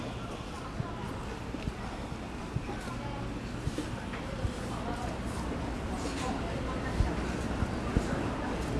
a small alley, Traffic Sound, Traditional Market, Zoom H4n + Rode NT4
New Taipei City, Taiwan